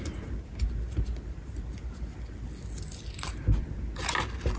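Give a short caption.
A plastic multi-balm stick handled in the fingers.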